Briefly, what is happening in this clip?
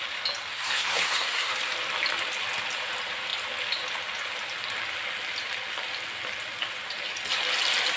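Battered cabbage pakoras deep-frying in hot oil, a continuous sizzle.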